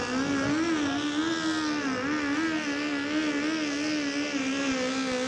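A garden modified pulling tractor's engine runs at high, steady revs under load as it drags the weight sled. Its pitch wavers slightly around one held note.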